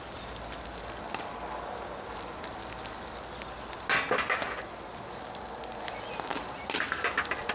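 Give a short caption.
Cooking sounds: a steady low hiss with five short bursts of clattering from utensils on cookware.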